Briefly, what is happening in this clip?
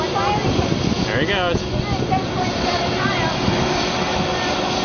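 Boeing 747 jet engines running at low power as the airliner taxis.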